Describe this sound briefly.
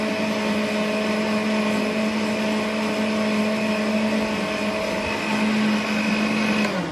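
Philips countertop blender motor running steadily, blending a liquid chocolate pudding mix.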